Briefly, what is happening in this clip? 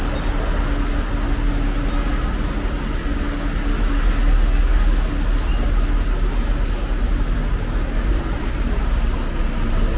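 City road traffic running past: a steady low rumble of engines and tyres with engine hum from passing vehicles.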